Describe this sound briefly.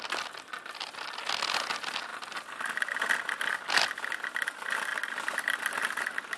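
Bike ridden over uneven brick paving.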